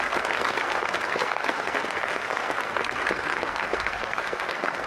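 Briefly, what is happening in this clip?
Audience applauding, many hands clapping together.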